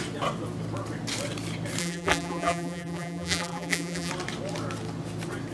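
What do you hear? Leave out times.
Trading cards and their packaging being handled on a table.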